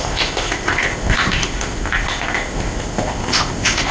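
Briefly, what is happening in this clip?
Folded origami paper crinkling and crackling in the hands: irregular sharp crackles as a folded paper unit is tucked into a pocket and pressed into shape.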